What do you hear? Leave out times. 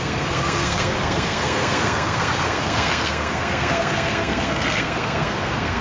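Steady low rumble of outdoor street ambience, with a few faint brief scuffs.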